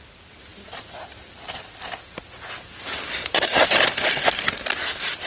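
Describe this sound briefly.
A sheet of birch bark being cut with a knife and bent and folded by hand: dry crackling, scraping and crinkling in irregular stretches.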